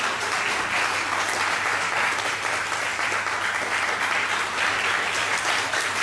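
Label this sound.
applause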